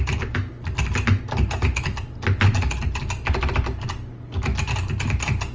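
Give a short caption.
Typing on a computer keyboard: a quick run of keystroke clicks as a sentence is typed.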